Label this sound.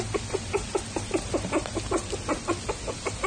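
puppy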